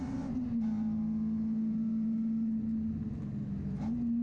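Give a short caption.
Honda Integra DC5 Type R's four-cylinder engine, with aftermarket intake and full exhaust system, heard from inside the cabin while driven hard on track. It pulls to high revs, its pitch climbing steadily and dropping sharply several times as the gears change.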